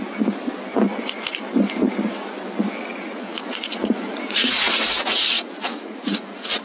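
Handling noise picked up in the thermal scope's own recording: scattered clicks, rubs and scrapes, with a louder rustling burst about four and a half seconds in and a run of clicks near the end.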